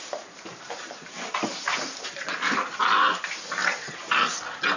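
Dogo Argentino puppies whining and yelping in short squeals, loudest about three seconds in and again near the end, over scuffling in the whelping-box bedding.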